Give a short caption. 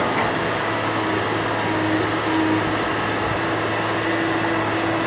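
Komatsu PC200 hydraulic excavator's diesel engine running steadily under load while it works.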